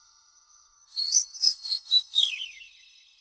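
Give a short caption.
High whistling of the kind meant to excite a dog.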